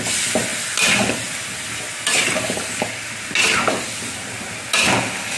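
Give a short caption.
Metal spatula scraping and knocking against a wok as chunks of chicken, potato and carrot are stir-fried.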